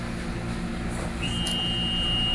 Yangmei Station - walk
Slowly walk into the platform from the station hall, Sony PCM D50 + Soundman OKM II
Taoyuan County, Taiwan, 14 August, 15:53